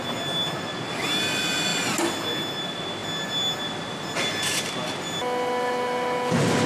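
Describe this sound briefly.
Car assembly plant noise: a steady mechanical din with a thin high tone, later a lower humming drone, from the line machinery.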